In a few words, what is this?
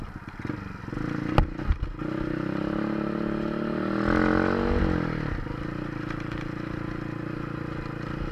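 motorcycle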